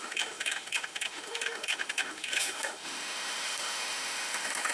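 Ratchet wrench clicking in a steady run, a few clicks a second, as the lower control arm's 14 mm bolt is loosened. About three seconds in the background changes, and near the end comes a quicker run of clicks.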